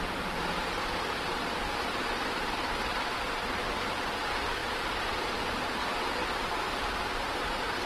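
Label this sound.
background noise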